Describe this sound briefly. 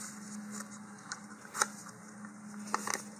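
A paper instruction sheet rustling and crackling as it is unfolded and handled, with a few sharp crinkles, over a faint steady hum.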